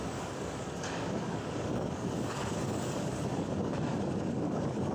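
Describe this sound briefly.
Riding a motor scooter in dense city traffic: a steady blend of the scooter's engine, road and wind noise and surrounding cars, swelling and easing.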